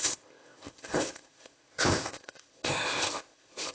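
Five or so short bursts of rustling and crackling close to the microphone, the loudest about two seconds in.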